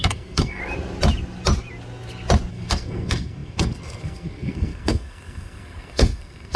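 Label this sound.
hammer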